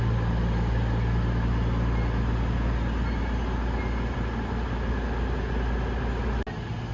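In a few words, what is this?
train engine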